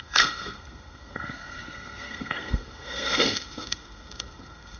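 Hand tool work on a valve stem oil seal with a stem seal removal tool: one sharp metallic click about half a second in, then faint handling rustle, a dull knock and a soft breathy noise a little past the middle.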